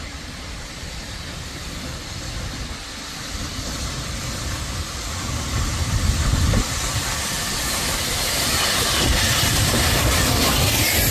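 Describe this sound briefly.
Steam tank locomotive with a train of coaches approaching and running past at low speed, growing steadily louder as it nears.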